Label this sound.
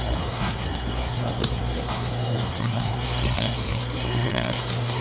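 room tone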